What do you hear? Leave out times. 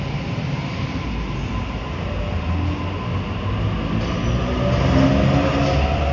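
Electric suburban train running on the rails and growing steadily louder, its low rumble building.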